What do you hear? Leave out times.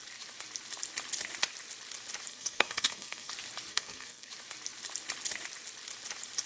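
Food frying: a steady sizzling hiss dotted with many sharp crackling pops.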